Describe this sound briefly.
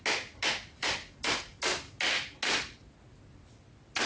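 A deck of playing cards being handled: a short rustle of cards.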